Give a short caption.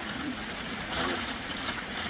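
Near-quiet outdoor background with a few faint, scattered rustles and light handling noises.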